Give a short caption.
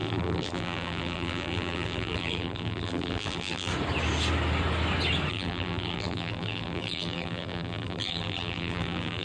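Caged birds chirping and calling: many short, high chirps scattered throughout, over a steady low background rumble.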